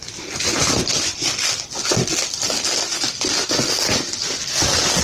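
Black plastic wrapping on a cardboard parcel crinkling and rustling as it is handled and unwrapped, with a few sharp crackles, the loudest about two and four seconds in.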